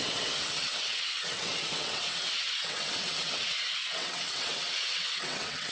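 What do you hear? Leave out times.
Electric demolition hammer chipping a groove into a brick wall, its chisel bit hammering continuously into the brick.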